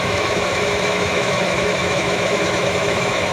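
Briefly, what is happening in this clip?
Magic Bullet blender motor running steadily at full speed, its blade churning a thick smoothie in the cup pressed down onto the base.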